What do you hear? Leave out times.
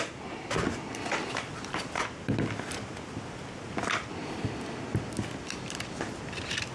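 Irregular clicks, taps and rustling of small tools and plastic parts being handled while an LED inspection lamp is worked on.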